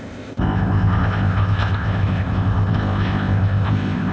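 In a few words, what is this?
kart engine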